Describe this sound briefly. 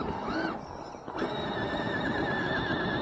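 Electric motor and gearbox of an RC scale crawler truck whining steadily under load while it tows.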